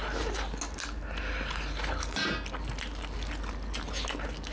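Close-miked chewing and lip-smacking of two people eating beef and bamboo shoot curry with rice by hand: a run of short wet clicks and smacks, with one louder brief mouth sound about two and a half seconds in.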